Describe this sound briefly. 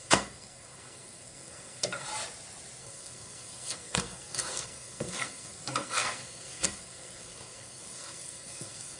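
Pancake batter frying in a lightly oiled non-stick frying pan: a steady high sizzle.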